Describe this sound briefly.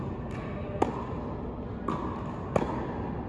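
Tennis rally.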